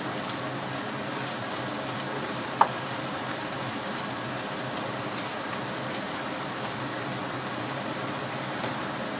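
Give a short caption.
Beef and green vegetables sizzling steadily in a frying pan.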